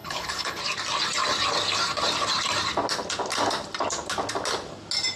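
A spoon beating raw eggs with chopped onion and green chillies in a bowl: a quick, wet swishing with the spoon clinking against the bowl, the taps turning sharper and more separate in the last couple of seconds.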